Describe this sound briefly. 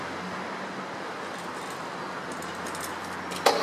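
Steady road traffic noise from passing cars and buses.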